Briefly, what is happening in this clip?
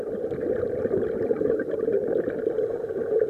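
Scuba divers breathing through their regulators underwater.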